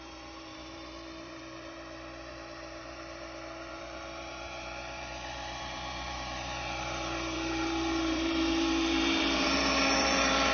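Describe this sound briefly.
Radio-controlled scale Huey model helicopter flying past.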